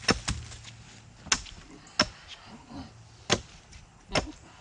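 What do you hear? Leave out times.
Hatchet chopping into the lower end of an upright wooden pole: about a dozen sharp strikes at uneven intervals.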